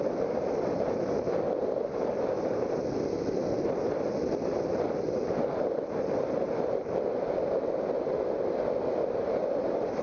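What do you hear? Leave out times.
Steady in-flight rushing drone of a Raptor 1600 FPV model plane, its stock electric motor and the airflow picked up by the onboard GoPro Hero 3, with no change in pitch or level.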